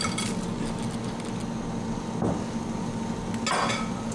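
Pieces of cleaned blue crab tipped into a stainless steel pan of thick masala, the shells landing with soft clicks. Then one sharp knock about two and a half seconds in and a short clatter near the end, over a low steady hum.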